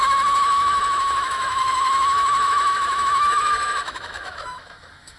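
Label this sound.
RC car motor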